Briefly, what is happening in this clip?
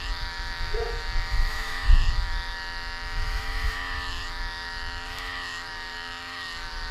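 A click.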